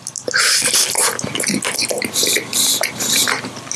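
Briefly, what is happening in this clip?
Close-miked mouth sounds of chewing gum: wet, irregular clicks and smacks in quick bursts, with a few louder bursts.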